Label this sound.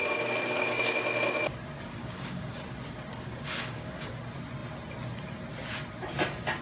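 milling machine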